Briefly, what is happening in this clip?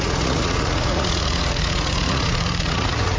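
Toro tracked stump grinder running hard, its toothed cutting wheel grinding into a large conifer stump and chewing it into chips.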